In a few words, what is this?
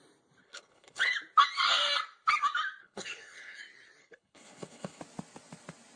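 dog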